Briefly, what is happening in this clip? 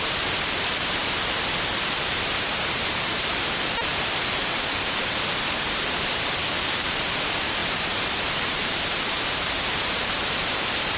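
Loud, steady static hiss, brightest in the treble, with no speech or other sound: the recording's audio signal has dropped out and only noise remains.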